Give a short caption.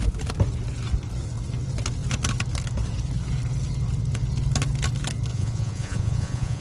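A hand squishing and kneading thick wet powder paste in a tub.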